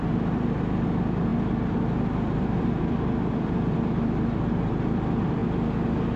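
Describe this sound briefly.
Bolens (MTD) riding lawn mower's engine running steadily as the tractor drives across the lawn. The engine runs on its cleaned original carburetor after years abandoned.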